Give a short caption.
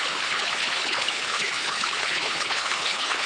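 Water gushing steadily out of an open pipe outlet and splashing into a shallow pool.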